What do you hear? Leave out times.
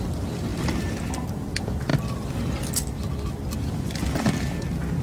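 Earthquake shaking: a steady low noise with scattered sharp clicks and knocks as cracked concrete paving slabs shift and knock against each other.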